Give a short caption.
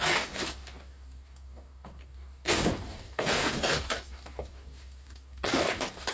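Thin plywood roof sheathing being ripped away from the rafters, cracking and splintering in about four loud spells.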